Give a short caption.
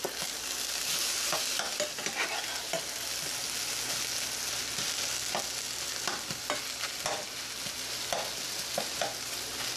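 Scrambled eggs frying with a steady sizzle in a small nonstick pan.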